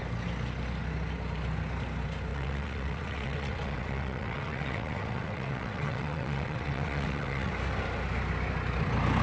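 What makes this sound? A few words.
truck engine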